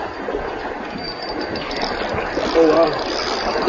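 Low, steady background of flowing creek water, with a brief faint voice about three quarters of the way through.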